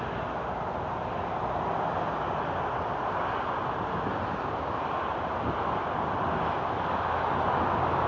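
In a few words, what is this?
jet engine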